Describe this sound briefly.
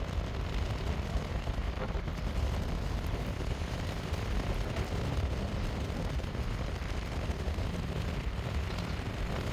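Steady low rumble of road and wind noise from a moving car, with wind buffeting the microphone.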